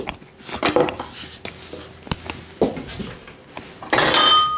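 Scattered knocks of a chef's knife on a wooden cutting board and one sharp click as it is set down, then near the end a clatter of dishes with a brief ringing tone as a bowl is taken from a cupboard shelf.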